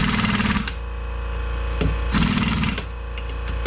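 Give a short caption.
Impact wrench running lug nuts onto the wheel studs, not yet torqued. It fires in about six short bursts.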